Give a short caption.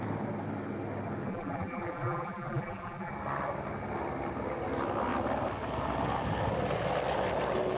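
Mi-8-type military helicopter flying low overhead.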